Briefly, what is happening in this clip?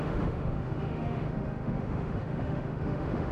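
Motorcycle cruising at highway speed: a steady low engine hum under a dense rush of wind and road noise on the microphone.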